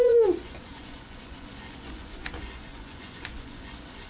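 A single short, high vocal cry at the very start, rising and then falling in pitch over about half a second, followed by faint room tone with a few soft clicks.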